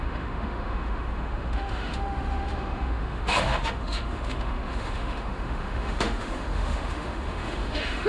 hilden, sbahnstation, richrather strasse
atmosphäre an der haltestelle, wartende menschen, bedien eines fahrkartenautomatens, hintergrundsrauschen des verkehrs
soundmap nrw:
topographic field recordings, social ambiences